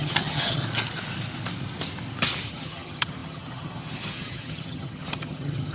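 Scattered crackles and rustles of dry leaf litter and twigs, with the sharpest crack about two and a half seconds in.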